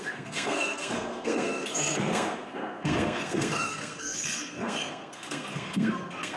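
Irregular short squeaks, scuffs and knocks from a drywall worker on stilts dabbing texture onto a ceiling with a handheld tool.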